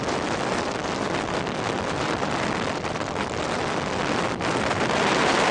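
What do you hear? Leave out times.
Wind rushing over the microphone of a motorbike riding at road speed, with road and engine noise blended underneath.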